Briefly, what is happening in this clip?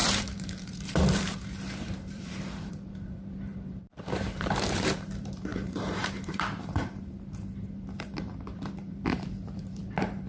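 Paperboard takeaway food boxes and their paper and plastic packaging being handled and opened.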